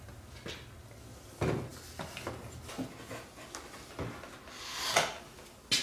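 Plastic fuel tank of a Kawasaki Prairie 400 ATV being fitted onto the frame: a series of separate knocks and scrapes of the tank against the frame, with one longer scrape near the end.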